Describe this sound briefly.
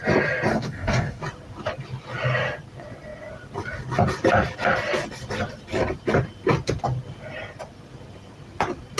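A knife sawing through the baked crust of a yeast-dough pie on a wooden board: repeated scraping strokes in bursts.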